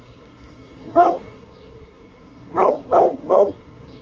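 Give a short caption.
Pit bull barking in short guard barks.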